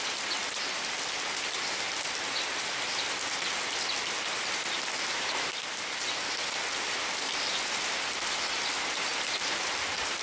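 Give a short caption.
Steady rain falling, a dense even hiss flecked with individual drops ticking.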